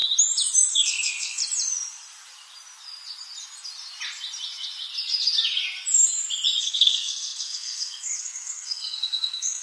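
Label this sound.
bird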